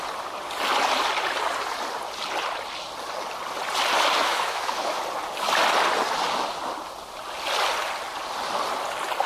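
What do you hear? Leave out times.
Ocean waves washing and splashing.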